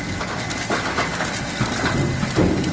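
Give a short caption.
Sugar beets pouring off the Grimme Rexor 630 harvester's unloading elevator into a trailer: a dense, irregular clatter of beets knocking against each other and the trailer, with the machine's engine running underneath.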